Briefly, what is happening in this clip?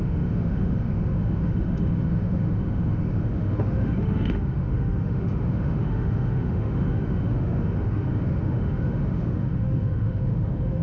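A Boeing 737 MAX 8's CFM LEAP-1B turbofans at takeoff thrust, heard from inside the cabin over the wing as the jet rolls down the runway and lifts off: a loud, steady roar with a held hum.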